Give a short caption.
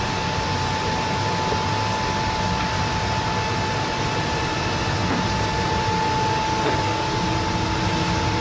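Laguna SmartShop CNC router and its dust-extraction system running: a steady machine roar with a held whine.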